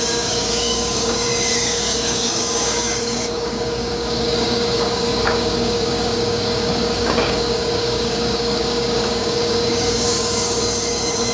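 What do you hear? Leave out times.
Table saw running with a steady whine, ripping wooden boards lengthwise along the fence.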